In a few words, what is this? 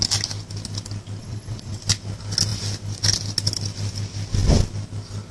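dog licking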